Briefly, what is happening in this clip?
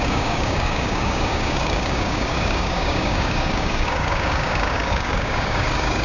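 Coleman BT200X mini bike's 196cc single-cylinder four-stroke engine running steadily while riding at speed, mixed with a constant rush of wind on the microphone.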